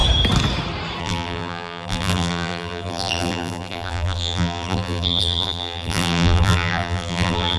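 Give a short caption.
Volleyball rally in a gymnasium: the ball is hit several times with sharp smacks.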